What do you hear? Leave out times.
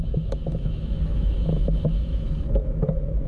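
Wind rumbling on the microphone with road noise while cycling.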